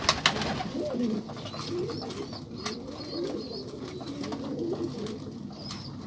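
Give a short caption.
A loft full of domestic pigeons cooing continuously, many low calls overlapping.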